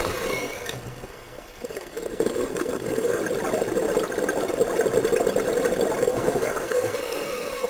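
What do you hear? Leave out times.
Scuba diver breathing through a regulator underwater, heard from the camera.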